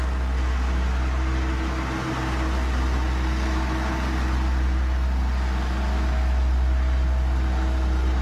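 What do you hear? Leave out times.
Asphalt paver's diesel engine running steadily with a deep, continuous hum, along with the mechanical noise of the machine working as it lays fresh asphalt.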